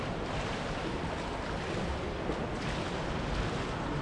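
Steady rushing noise of swimming-pool water, an even hiss and rumble with no distinct splashes or other events.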